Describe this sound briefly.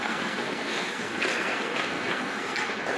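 Ice-rink play: skate blades scraping and hissing on the ice.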